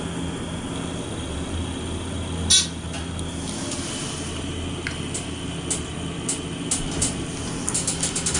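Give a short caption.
Dover hydraulic elevator car descending with a steady low hum.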